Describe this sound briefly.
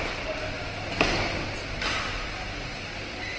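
Badminton rackets striking a shuttlecock in a fast rally.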